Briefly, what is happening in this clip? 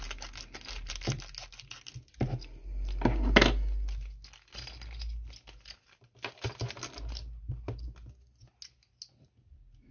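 Thin clear plastic bag crinkling and tearing as it is handled and opened, in irregular rustling bursts with a few dull low thumps against the table.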